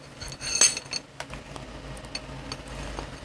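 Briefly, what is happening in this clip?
Light metal clinks and taps of a steel installer rod being handled and slid through a motorcycle wheel hub.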